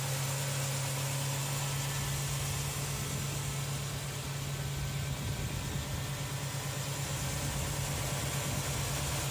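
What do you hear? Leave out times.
1968 Pontiac Firebird's 350 HO V8 with a four-barrel carburettor idling steadily.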